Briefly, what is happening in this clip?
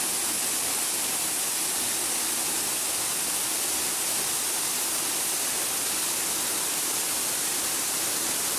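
Waterfall crashing into its plunge pool, heard up close: a steady, loud, hissing rush of falling water.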